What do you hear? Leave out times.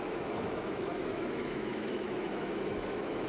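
Steady, even din of a crowded indoor exhibition hall, a dense rumble of many sources with no single sound standing out.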